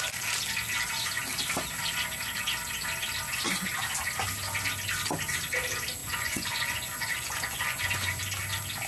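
A cleaver chopping limes in half on a thick wooden chopping block: scattered sharp knocks as the blade strikes the board, over a steady rustling, hissing background.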